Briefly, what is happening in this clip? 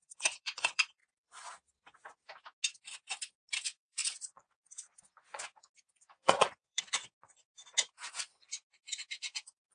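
Small brass blowtorch parts being handled and fitted by hand.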